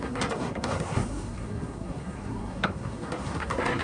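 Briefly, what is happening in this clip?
JCB backhoe loader's diesel engine running steadily as it digs a hillside, with scattered knocks and clatter.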